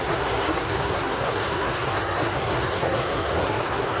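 Water of a thermal river rushing and splashing over a low cascade of rocks, recorded close up: a loud, steady rush.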